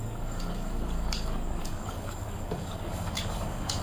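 Eating by hand: chewing and wet mouth sounds while fingers mix rice and curry on metal plates, with a few sharp clicks over a steady low hum.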